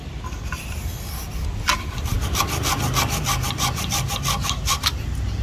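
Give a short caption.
Hand tool working padauk wood in quick back-and-forth strokes, in several runs of rapid rasping strokes.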